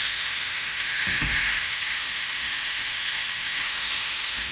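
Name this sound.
frying pan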